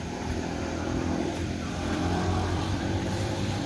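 A motor engine humming steadily, getting louder after about a second.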